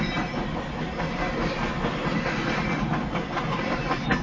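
CSX freight train's tank cars and covered hoppers rolling past: a steady rumble of steel wheels on rail, with repeated clicks and knocks as the wheels cross rail joints.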